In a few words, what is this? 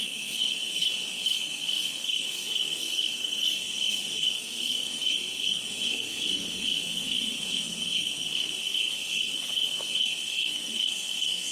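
insects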